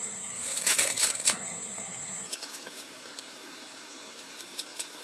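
Large knife chopping a bunch of fresh green leaves on a banana leaf: a cluster of sharp cuts about a second in, then lighter scattered knife taps. A steady cricket trill runs through the first half, and the background changes abruptly about halfway through.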